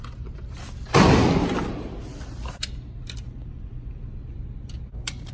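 A single loud bang about a second in, its echo dying away over about a second: a gunshot ringing through an indoor shooting range. After it come a few faint clicks of 9mm cartridges being handled on the bench, over a steady low hum.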